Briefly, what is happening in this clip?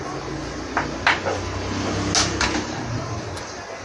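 Kitchen knife chopping meat on a plastic cutting board: a series of sharp, irregularly spaced knocks of the blade striking the board.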